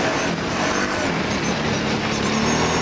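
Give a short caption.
Kawasaki Brute Force ATV engine running under way, its pitch rising and falling as the throttle is opened and eased. It runs over a steady rush of wind and tyre noise.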